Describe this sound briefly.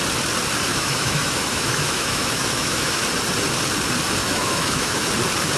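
A steady, unchanging engine-like running noise with a faint high whine.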